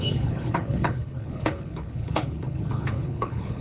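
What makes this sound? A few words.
spatula on griddle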